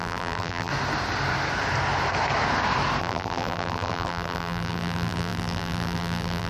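Low, steady diesel engine hum from the locomotive of an approaching Amtrak Capitol Corridor train. Under it runs road traffic noise that swells briefly about one and a half to two and a half seconds in.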